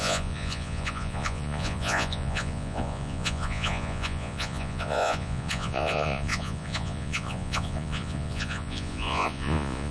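Mouth sounds of eating cooked field snails: slurping and sucking the meat out of the shells, with chewing and many small clicks. The loudest is a short slurp a little before halfway.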